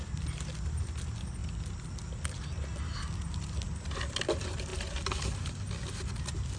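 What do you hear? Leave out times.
A twig scraping and prodding inside a tarantula burrow in dry soil: scattered light clicks and scratches.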